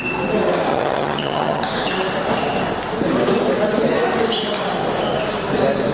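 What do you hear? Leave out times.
Table tennis ball being struck back and forth, clicking off the bats and the table in short runs of rallies with gaps between points.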